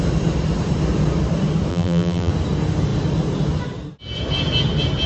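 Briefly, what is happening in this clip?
Manila LRT Line 1 light-rail trains running past on the elevated track, over a steady rumble of city traffic, with a few short high squeals.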